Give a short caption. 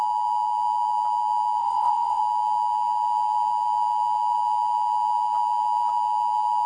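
Emergency Alert System broadcast tones.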